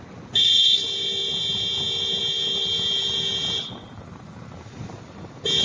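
Vehicle horn honked twice: a long steady blast of about three seconds, then a shorter one near the end.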